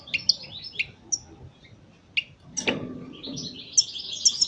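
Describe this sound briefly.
European goldfinch singing: repeated phrases of fast, high twittering notes with short pauses between them.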